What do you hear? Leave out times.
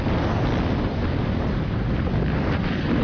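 Dirt bike engine running at road speed, heard through heavy wind noise on the microphone, with the engines of nearby quads and dirt bikes revving up and down around it.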